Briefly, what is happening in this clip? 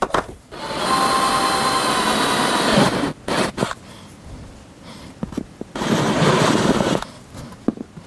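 Cordless drill boring 5/16-inch holes through the plastic base of a motorcycle seat. It makes two runs.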